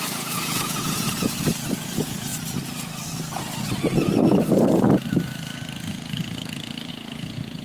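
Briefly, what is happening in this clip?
A fast toy car's motor running.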